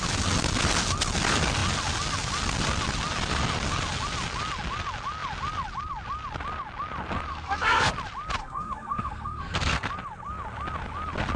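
Police siren wailing in a fast yelp, about three rising-and-falling sweeps a second, over steady road and wind noise from the pursuing vehicle. A couple of short, loud bursts cut through about two-thirds of the way in.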